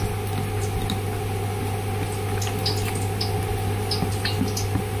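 Chopped shallots, garlic, chillies and spring onions scraped with a spoon off a plastic plate into a plastic bowl of soy sauce: faint, scattered ticks and soft squishes over a steady low hum.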